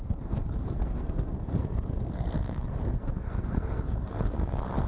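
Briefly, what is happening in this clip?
Road vehicle on the move: steady engine and road noise, heavily buffeted by wind on the microphone.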